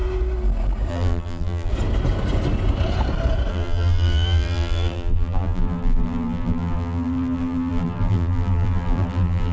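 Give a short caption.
Inside a turbocharged 1999 Chevrolet Monte Carlo with a 3800 V6 cruising at highway speed: a steady engine drone mixed with road and wind noise, and a few brief held tones.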